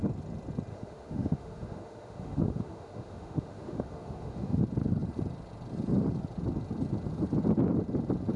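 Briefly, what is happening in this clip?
Wind buffeting the microphone in gusts, a low rumble that swells and falls unevenly.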